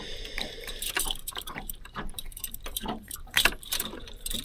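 Metal clip fish stringer clinking and rattling in irregular light clicks as a crappie is clipped onto it.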